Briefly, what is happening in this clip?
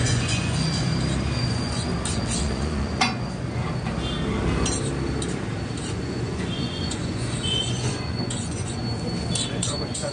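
A metal spatula clinks and scrapes on a flat dosa griddle.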